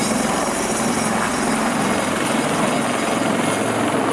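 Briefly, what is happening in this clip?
Helicopter's turbine engines and rotor running steadily, with a thin high turbine whine over the rotor noise, as it lifts off a ship's helideck and hovers.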